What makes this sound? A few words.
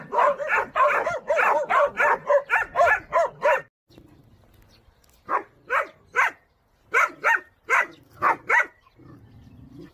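dog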